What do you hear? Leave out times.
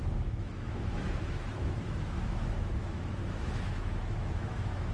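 Motor yacht under way: a steady low engine drone, with wind buffeting the microphone and water rushing along the hull.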